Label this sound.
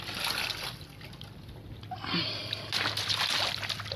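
water splashing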